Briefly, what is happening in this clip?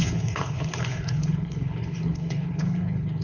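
Puppy licking and nosing at a plate, a string of irregular small wet clicks and scrapes, over a steady low rumble.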